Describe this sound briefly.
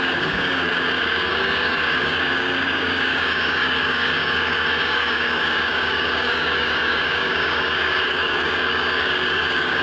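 Quadcopter's electric motors and propellers buzzing steadily in a low hover, heard close-up from a camera mounted on its underside, the pitch wavering slightly as the motors hold it steady.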